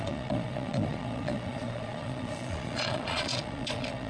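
Small plastic clicks and taps of LEGO pieces being handled and pressed together: three single clicks about half a second apart, then a quick cluster of clicks about three seconds in.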